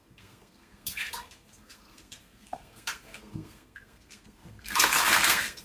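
Bath water splashing and sloshing as miniature dachshunds move about in a filled bathtub: a brief splash about half a second in and a louder splash lasting under a second about four and a half seconds in.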